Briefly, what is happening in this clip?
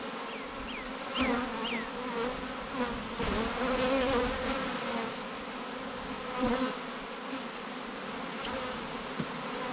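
Honey bees from a strong, stirred-up colony buzzing in large numbers around an opened hive, a steady hum.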